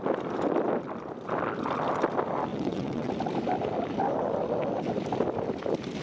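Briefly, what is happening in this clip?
Mountain bike rolling fast over loose dirt and gravel: tyres crunching and the bike clattering over the bumps, with wind buffeting the microphone.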